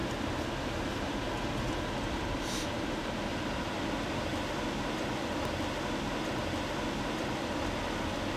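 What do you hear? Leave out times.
Car interior noise: a loud, steady low rumble of engine and road heard from inside the car.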